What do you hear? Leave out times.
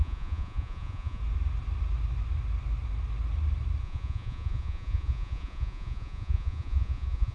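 Steady low rumble of running machinery and engines, with a faint steady hum higher up and wind noise on the microphone.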